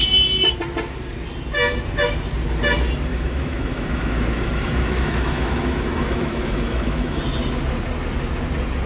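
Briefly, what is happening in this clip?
Steady low rumble of street traffic.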